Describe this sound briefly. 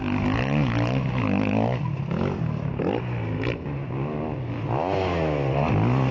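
Off-road dirt bike engine revving, its pitch rising and falling as the rider works the throttle and shifts on a dirt cross-country track.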